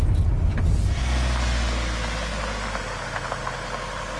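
Camper van driving on the road: a steady low engine and road rumble with tyre and wind hiss, slowly fading.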